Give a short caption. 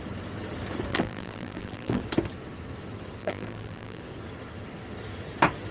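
Outboard motor idling steadily, with several sharp knocks and clacks over it.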